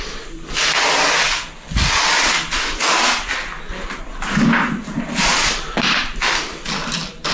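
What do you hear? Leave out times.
Metal tools scraping and clinking against hard surfaces in a run of irregular strokes.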